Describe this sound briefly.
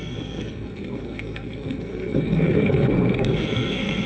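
Muffled underwater sound picked up through a camera housing.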